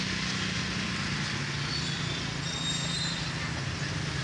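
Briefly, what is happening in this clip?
Steady low engine hum under an even hiss, like a motor vehicle running.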